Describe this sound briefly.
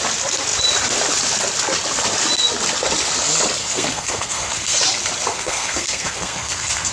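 Shallow seawater splashing and lapping as people wade through it at a rocky shore: a steady wash of noise full of small splashes.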